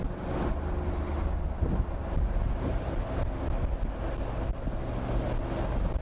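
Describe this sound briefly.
Honda NC750's parallel-twin engine running steadily while riding, under the rush of wind and road noise on the helmet microphone.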